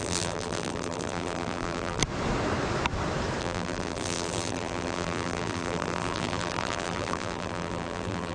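Steady rushing of flowing spring water around a wading angler, with wind on the microphone. Two short sharp clicks sound about two and two and a half seconds in.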